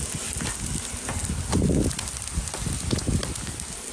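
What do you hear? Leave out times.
Stuffed flatbreads sizzling in oil on a hot Blackstone flat-top griddle, a steady hiss broken by frequent clicks and knocks from a metal spatula working on the steel.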